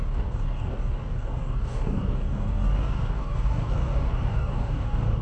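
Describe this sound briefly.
International 4300 truck's diesel engine idling steadily after start-up.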